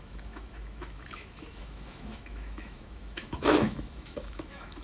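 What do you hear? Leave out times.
Close-miked eating: wet biting, sucking and chewing on a thick pork sausage.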